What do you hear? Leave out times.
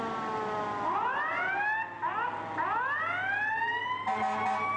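Fire engine siren rising and falling in long, slow glides.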